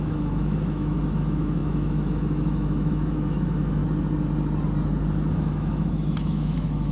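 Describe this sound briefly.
JCB 3DX backhoe loader's diesel engine running steadily while the backhoe digs and loads soil, with a few brief sharp knocks scattered through.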